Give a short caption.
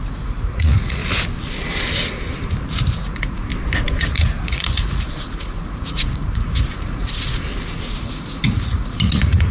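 Irregular small metallic clicks, scrapes and taps, with a few louder knocks, as a flat tool pries and presses the small clutch springs of a 1970 Honda CT90 clutch into their grooves in the clutch housing.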